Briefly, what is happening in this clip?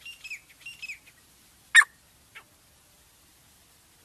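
Grey francolins (teetar) calling.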